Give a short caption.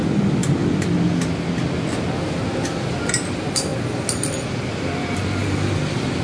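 Steady engine sound of passing motor vehicles, swelling and fading a few times.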